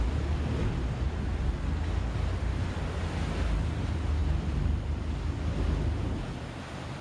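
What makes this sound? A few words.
wind and wake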